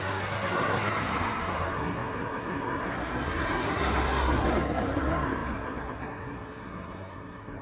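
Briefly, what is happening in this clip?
Road traffic passing the bus stop.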